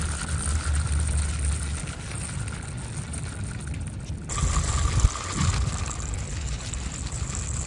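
Two small 9-volt DC motors of a homemade toy buggy switching on and whining steadily, the whine stepping down slightly in pitch about four seconds in, over a low rumble, with a single knock about five seconds in.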